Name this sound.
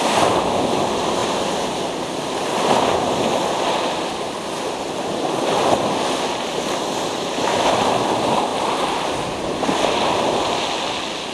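ocean waves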